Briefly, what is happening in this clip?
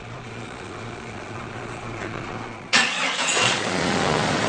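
A garage door opener's motor starts with a click and runs with a steady hum.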